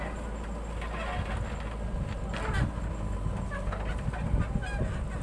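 JCB 3DX backhoe loader's diesel engine running steadily as the backhoe bucket digs into the soil, with a few sharp clanks from the bucket and arm near the start and again about two and a half seconds in.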